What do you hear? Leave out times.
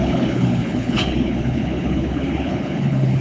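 Diesel light dump truck passing close by and pulling away, its engine and tyre noise slowly fading as it goes.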